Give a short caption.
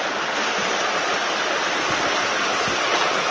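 Small, shallow stream running over stones and gravel: a steady rush of water with no change.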